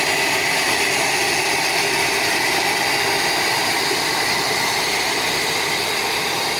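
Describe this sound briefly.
EF510 electric locomotive hauling a container freight train away slowly from a standstill: the steady whine of its motors and blowers over the rumble of wheels on rail, with one tone rising as it gathers speed.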